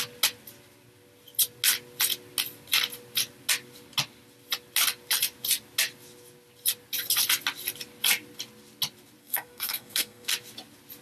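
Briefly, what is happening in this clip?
A deck of oracle cards being shuffled by hand: a long run of short, crisp card snaps and flicks at an irregular pace.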